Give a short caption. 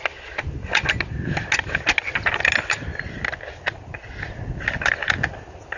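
Scattered light clicks, knocks and rustling from a rifle being handled, its suppressor being screwed onto the muzzle.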